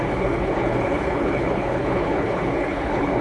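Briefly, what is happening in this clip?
Singapore Circle Line MRT train running through an underground tunnel, heard from inside the carriage: a steady rumble and rush of wheels and motors that swells slightly a couple of times.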